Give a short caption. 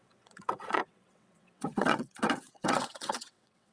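Drift gillnet being hauled by hand into a small boat: a string of about five irregular noisy bursts of handling sound, over a faint steady low hum.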